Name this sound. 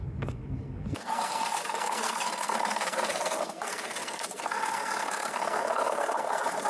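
shutter motor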